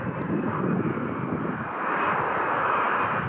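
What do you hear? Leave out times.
Boeing 787 Dreamliner's jet engines during landing.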